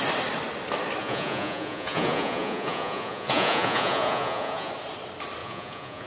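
Badminton rackets striking a shuttlecock in a rally: a series of sharp hits, about six, at uneven gaps of half a second to a second and a half, each echoing in the hall.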